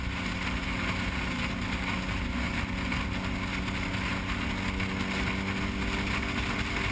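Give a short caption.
Noble M400's twin-turbo V6 running at a steady cruise under heavy wind and road noise.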